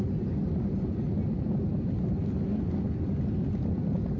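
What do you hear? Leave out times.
Airbus A321 cabin noise in the climb after takeoff: a steady, loud, low rumble of jet engines and airflow, heard from a window seat inside the cabin.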